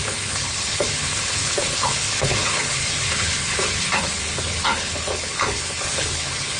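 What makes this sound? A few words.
frying onions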